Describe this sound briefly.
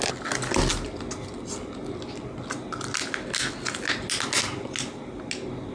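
Thin plastic food packaging crackling and clicking as a clear plastic cup of vegetable sticks is opened and the lid of a small plastic dip cup inside it is peeled off. Irregular sharp clicks and crinkles come in two bunches.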